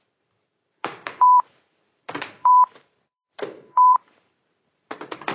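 Three short spoken fragments, each cut off by a brief steady censor bleep, with dead silence between them. Speech starts again near the end.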